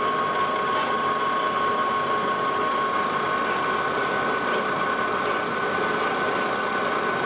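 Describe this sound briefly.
Metal lathe running with a steady whine while a parting tool cuts into a cast-brass workpiece to part off its work-holding spout, with light scraping from the cut.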